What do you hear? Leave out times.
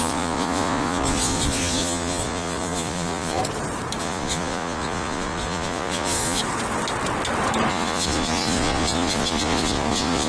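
Metal picks clicking and scraping against a cast-iron takoyaki pan as the balls are turned in their wells.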